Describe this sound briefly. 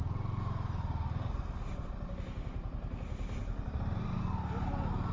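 Yamaha R15 V4 sport bike's 155 cc single-cylinder engine running while riding, its note rising and falling a few times with the throttle, over wind and road noise.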